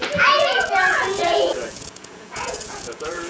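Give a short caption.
Indistinct talk and chatter of adults and a small child in a room.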